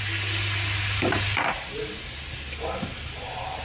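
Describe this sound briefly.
Chopped spring onions sizzling in oil in a nonstick frying pan, cooking into scallion oil, as a silicone spatula stirs them.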